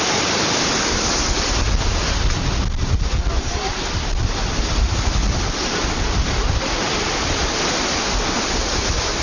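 Rough Baltic surf washing and breaking along a seawall, with strong wind buffeting the microphone; deep gusty rumble from the wind sets in about half a second in.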